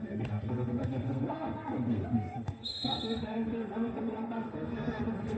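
Crowd chatter and talk throughout. About halfway through comes a short referee's whistle blast signalling the serve, and near the end a single sharp slap as the volleyball is served.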